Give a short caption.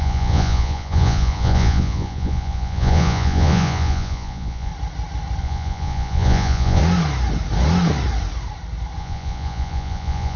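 Aprilia RST1000 Futura's 1000 cc V-twin engine idling with repeated short throttle blips. For the first two-thirds it runs through the stock exhaust. After a sudden cut it runs through aftermarket Dominator twin silencers, idling and blipped again.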